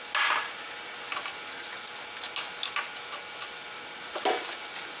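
Hand tools and small parts clinking and clicking as they are handled in a diesel truck's engine bay: a sharp clink with a brief ring about half a second in, a few light ticks in the middle, and another clink near the end.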